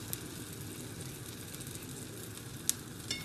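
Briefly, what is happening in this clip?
Pancake batter frying quietly in a little oil in a pan, a faint steady sizzle.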